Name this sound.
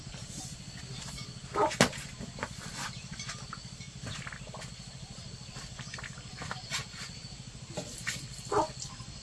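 animal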